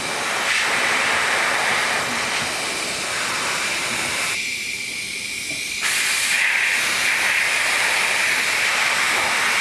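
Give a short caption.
Airbrush spraying a light mist of paint: a steady hiss of air.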